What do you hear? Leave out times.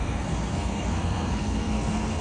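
Steady wind rumble on the microphone outdoors, with a faint low hum running underneath.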